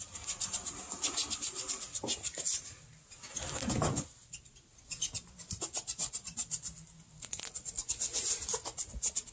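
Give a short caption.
Claws of a juvenile Virginia opossum clicking and scratching on tile, with scuffling and rustling as it paws at and noses into a terry-cloth towel. Many quick ticks throughout, with a few longer rustles.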